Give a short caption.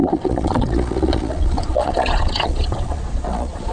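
Steady low rumble of a small fishing boat's engine.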